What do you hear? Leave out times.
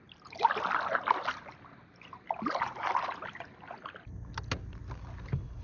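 Small gas outboard motor on a micro skiff running underway.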